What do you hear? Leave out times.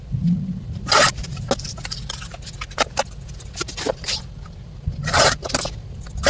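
Rotary paper trimmer cutting printed card.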